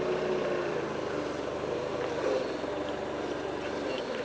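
An engine running steadily, a low hum with a faint wavering tone over it.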